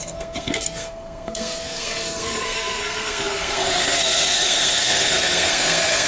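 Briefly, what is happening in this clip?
Liquid nitrogen boiling off around a stepper motor in a glass bowl.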